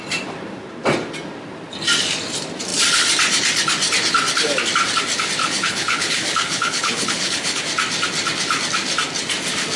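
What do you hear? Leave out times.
Metal cocktail shaker shaken hard with ice for an espresso martini.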